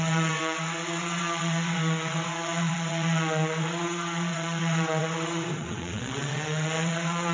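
Corded electric finishing sander running steadily while sanding a wooden door frame, a buzzing motor hum that wavers slightly with the pressure on the pad. About five and a half seconds in, the motor pitch dips sharply and then climbs back up.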